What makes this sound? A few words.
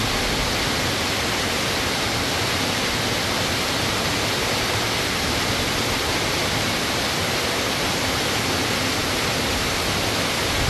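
river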